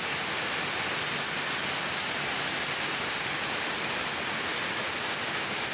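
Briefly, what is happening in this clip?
Heavy rain pouring steadily onto trees and foliage, a dense, even hiss with no letup.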